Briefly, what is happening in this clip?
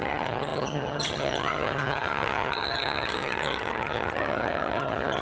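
Basketball game sound in a gym: a ball dribbling on a hardwood court among crowd chatter and shouting voices.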